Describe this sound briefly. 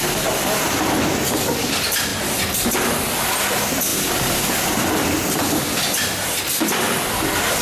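Automatic carton erector running at about 15 cartons a minute: a steady mechanical clatter of its arms and cardboard.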